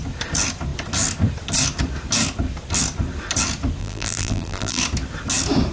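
Socket ratchet worked back and forth on a nut at the car's front steering joint, clicking in short bursts a little under twice a second, about ten strokes, as the nut is undone.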